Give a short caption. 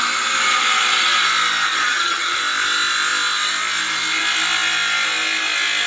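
Corded circular saw cutting along a concrete-stained wooden formwork board, its blade running steadily through the wood.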